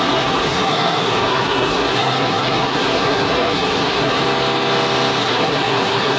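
KC-135 tanker's CFM56 turbofan engines running steadily on the ground, left on for hot-pit refueling: a constant whine of several steady tones over an even hiss.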